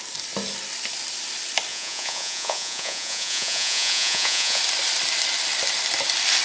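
Minced onion sizzling as it is scraped into hot olive oil in a skillet, the sizzle growing louder as more onion goes in. Light clicks and taps of a silicone spatula against the plastic container and pan run through it.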